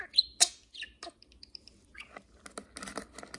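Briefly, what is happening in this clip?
Pet budgerigars chattering: a string of short sharp chirps and clicks.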